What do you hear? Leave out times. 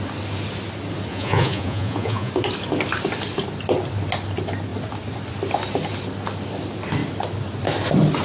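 Milk poured from a carton over crushed ice and whipped coffee in a glass, with scattered light clicks and clinks of glass and utensils.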